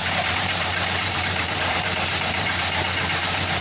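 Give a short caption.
Diesel engines of heavy earthmoving machines running steadily.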